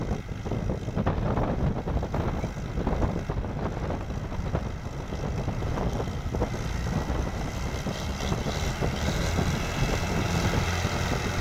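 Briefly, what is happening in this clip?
Diesel farm tractor engine working under load as it pulls a trolley heavily loaded with sugarcane, growing steadily louder as it comes closer.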